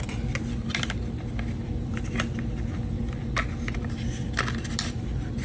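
Scattered light clicks and taps with soft rustling from hands handling a paper card and a thin white cable out of the packaging, over a faint steady hum.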